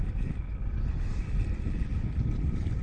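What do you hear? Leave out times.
Wind buffeting the microphone as a low rumble, over the steady hum of a fishing boat's motor.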